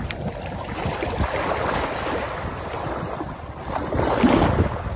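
Wind buffeting the microphone over small waves washing in ankle-deep sea water at the shoreline, a steady rushing noise. A brief voice-like sound comes about four and a half seconds in.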